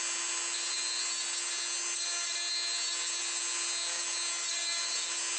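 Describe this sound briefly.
Dremel rotary tool fitted with a cutting bit, running at a steady high whine as it grinds burrs off a die-cast toy car.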